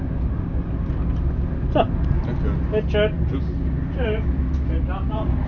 Fahrkartenkontrolle / Ticket inspection
Fahrkartenkontrolle, Ticket inspection, DB, Köln-Hamburg